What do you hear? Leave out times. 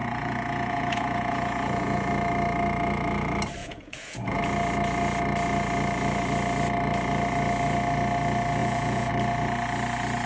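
Small airbrush air compressor switching on and running steadily, a motor hum with a steady whine.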